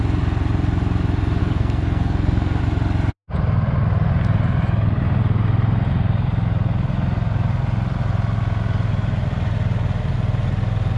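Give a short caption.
Off-road garden tractor engine running steadily under load.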